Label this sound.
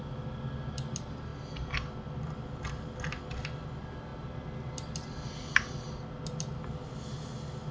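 computer keyboard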